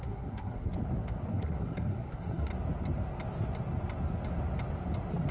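Car cabin: steady low rumble of the idling car while it waits to yield, with an even ticking about three times a second from the turn-signal indicator.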